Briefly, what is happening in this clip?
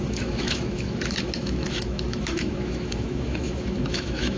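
Someone eating sushi close to the microphone: soft chewing and mouth sounds with scattered sharp little clicks and taps from wooden chopsticks and food handling, over a steady low hum.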